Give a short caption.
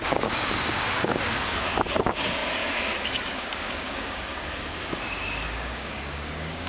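Taxi and surrounding city traffic heard from inside the cabin: a steady low engine and road rumble.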